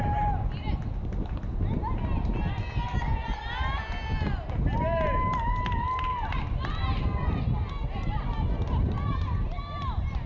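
High voices shouting and calling out across a softball field, some yells drawn out and held, over a steady low wind rumble on the microphone.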